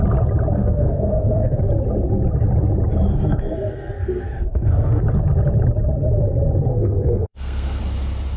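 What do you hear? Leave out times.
Muffled underwater rumble and bubbling of scuba gear.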